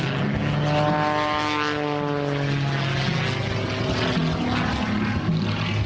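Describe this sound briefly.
Pitts S-2S aerobatic biplane's piston engine and propeller running hard through an aerobatic routine.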